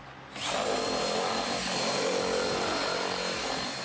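Cordless drill boring out a mounting hole in a plastic headlight fairing, enlarging it to fit the bolts. After a brief pause at the start it spins back up with a rising whine about half a second in, then runs steadily with a high motor whine.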